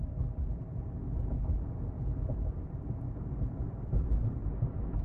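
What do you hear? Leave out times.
A vehicle's steady engine and road rumble, heard as if from inside while it drives along.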